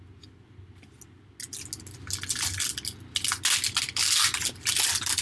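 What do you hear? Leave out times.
Foil trading-card pack wrapper being torn open and crinkled by hand.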